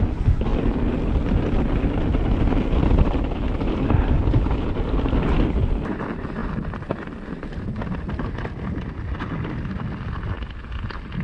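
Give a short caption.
Mountain bike riding down a dirt forest trail, heard from an action camera on the bike or rider: wind rushing over the microphone and tyres rolling on dirt make a steady rumbling noise, with the bike rattling and knocking sharply over bumps.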